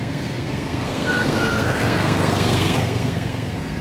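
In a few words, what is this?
vehicle engine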